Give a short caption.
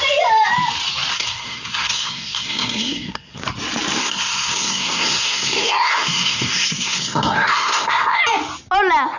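Children's voices, high-pitched and excited, with no clear words, in a small room.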